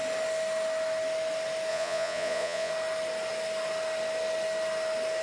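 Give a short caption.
Ferrex 30L 1200 W wet and dry vacuum cleaner running while its floor nozzle is pushed over carpet: a steady rush of suction air with a strong steady motor whine, rising and falling a little in loudness as the tool moves.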